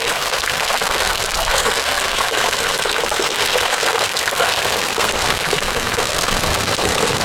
建農里, Taitung City - Streams
sound of the Streams
Zoom H6